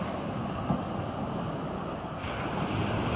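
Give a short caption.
Ocean surf on a sandy beach, waves swelling, breaking and washing back, with wind on the microphone.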